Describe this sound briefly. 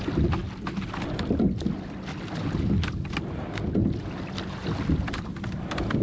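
Rowing boat under way on oars.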